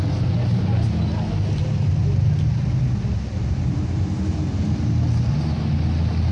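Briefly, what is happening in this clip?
Several supercar engines, among them a Lamborghini Murciélago V12 and a McLaren 12C twin-turbo V8, running at low revs as the cars drive slowly past one after another. The engine note steps to a new pitch several times as each car takes over, with some light revving.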